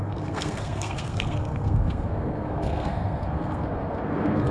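Water splashing as a hooked speckled trout is drawn to the surface and reached for by hand, over a low steady rumble. Short splashes come about a second in and around three seconds, with a sharper one near the end.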